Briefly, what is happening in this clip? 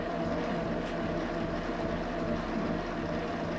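Metal lathe spinning up and running steadily while a half-inch reamer is fed into a bronze distributor gear's bore, a steady mechanical whine of motor and gearing.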